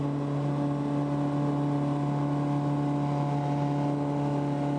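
Single-engine light plane's piston engine and propeller droning steadily at one pitch during takeoff and climb-out, heard from inside the cabin.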